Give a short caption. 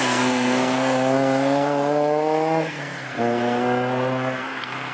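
Rally cars driven hard through bends one after another, engines revving up and falling back again and again as they accelerate, lift and shift gear.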